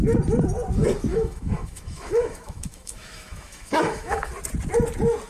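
Kangal shepherd dogs barking in a quick run of deep barks, then more barks spaced out; they are alarm-barking at a strange dog that has come near. A single sharp knock about four seconds in is the loudest sound.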